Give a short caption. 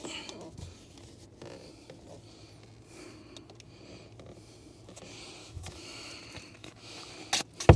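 Scattered crackling, clicking and scraping handling noises.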